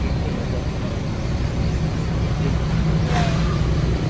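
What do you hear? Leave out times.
A steady, low, engine-like rumble.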